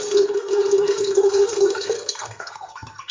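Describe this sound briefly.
Liquid poured into a glass pitcher in two long pours.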